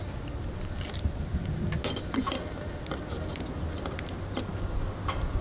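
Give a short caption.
Light, irregular clicks and taps from hands handling a raw mantis shrimp's shell and pressing a grainy seasoned filling into it, over a low steady rumble.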